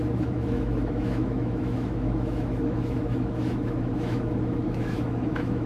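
Hands pressing and rubbing crumbly cornstarch-and-butter alfajor dough against a granite countertop: soft, irregular brushing strokes, over a steady low hum.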